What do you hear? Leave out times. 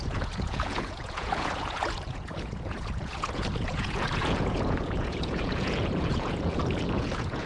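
Kayak on the water: wind buffeting the microphone in a steady low rumble.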